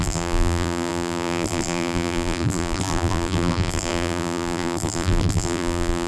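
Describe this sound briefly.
Computer keyboard keys and mouse buttons clicking at an irregular pace, single clicks and short runs, over a steady hum.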